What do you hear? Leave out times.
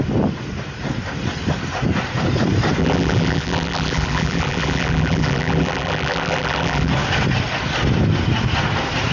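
Steam locomotive chuffing as it hauls a train of coaches away, with the carriage wheels clicking over rail joints and a steady hiss of steam.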